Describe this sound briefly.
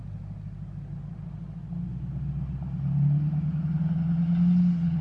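Ford Super Duty pickup towing an enclosed trailer, its engine running at a low steady rumble as it drives closer.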